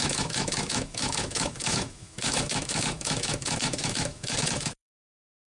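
Typewriter typing, a rapid run of mechanical keystrokes with a short pause about halfway through. It cuts off suddenly a little after four and a half seconds in.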